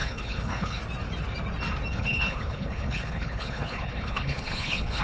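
Manure spreader working: irregular squeaks and clicking rattles from its moving parts over a steady low rumble, with one brief high squeal a little past the middle.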